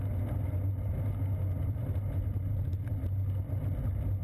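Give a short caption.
Steady, loud low rumble of wind and road vibration picked up by a seat-post-mounted camera on a moving bicycle.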